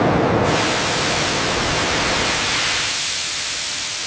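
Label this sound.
steam hiss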